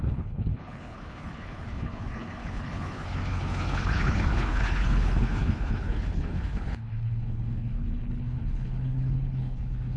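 The M1008 CUCV's 6.2-litre diesel V8 heard from outside as the truck drives away, rising in level with wind on the microphone. About six and a half seconds in it cuts to the inside of the cab: a steady engine drone while cruising.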